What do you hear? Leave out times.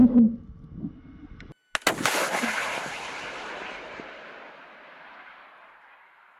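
Anti-tank guided missile being fired from a tripod launcher.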